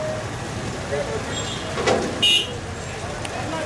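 Ferry-loading din: crowd chatter and vehicle engines running, with a knock about two seconds in and, about half a second later, a short, shrill high-pitched sound that is the loudest thing heard.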